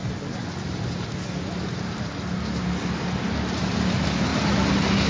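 A steady low engine hum over a background hiss, growing louder in the second half.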